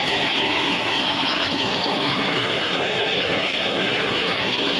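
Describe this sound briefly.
Tubewell water gushing steadily from a 4-inch outlet pipe at full pressure into a brick tank, a constant rushing splash of falling and churning water.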